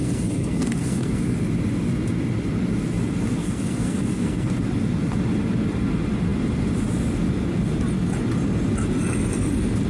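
Steady low rumble of cabin noise inside a Malaysia Airlines Boeing 737 on descent: engine drone and airflow heard from a window seat, even and unbroken.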